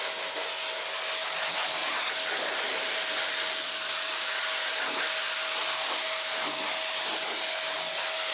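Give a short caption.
Kränzle 1152 TST pressure washer spraying: the high-pressure water jet coming off the nozzle gives a loud, steady hiss that drowns out the machine itself, with a thin steady tone underneath. The sound starts abruptly.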